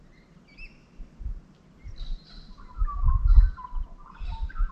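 Australian magpie warbling, its gliding notes starting about two seconds in and running on, with higher, shorter bird chirps before and over it. A low rumble a little past halfway is the loudest moment.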